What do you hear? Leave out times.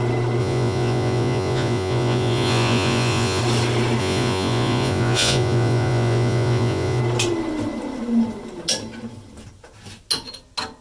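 Lathe motor starting with a sudden hum and running steadily while a pen barrel trimmer cuts into the spinning black acrylic pen blank in three short bouts of hiss, squaring the blank's end flush with its glued-in brass tube.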